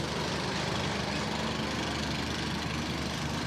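Mercedes-Benz OH 1526 coach's diesel engine running steadily at low speed as the bus pulls away over a rough gravel road.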